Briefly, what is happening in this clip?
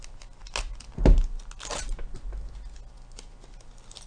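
Foil trading-card pack wrapper being torn open and crinkled by hand.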